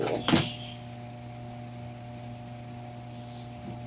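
A toy's card-and-plastic blister package rustling and crinkling as it is handled, in a few short bursts during the first second. After that, quiet room tone with a faint steady hum.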